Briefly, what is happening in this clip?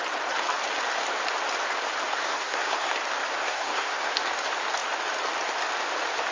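Steady rain falling: a dense, even hiss of drops, with a few sharper single drop ticks now and then.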